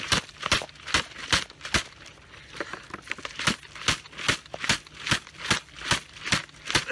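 A water bottle repeatedly smacked against a rifle-mounted laser sight as an abuse test of the laser and its mount. The sharp blows come in a steady beat of about two to three a second, weaker for a moment about two and a half seconds in.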